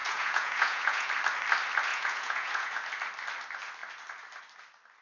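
Audience applause in a lecture hall: dense clapping that fades out near the end and then cuts to silence.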